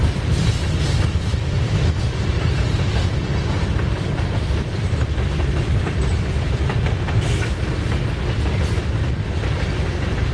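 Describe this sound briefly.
A freight train's cars rolling past close by: a steady loud rumble of steel wheels on rail, with clicking as the wheels cross rail joints.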